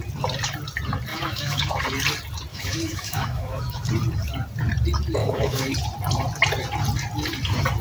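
Water dripping and trickling into a plastic basin as raw tripe is squeezed and wrung out by hand, in many small irregular splashes.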